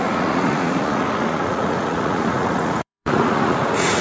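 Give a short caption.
Street traffic: a steady wash of passing cars.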